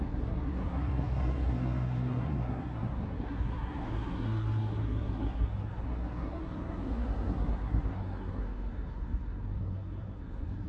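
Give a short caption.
Road traffic: cars driving past on the street, a continuous low rumble that swells and eases as vehicles come and go.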